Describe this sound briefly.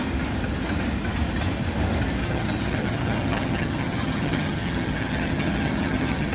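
Freight cars of a passing train rolling by.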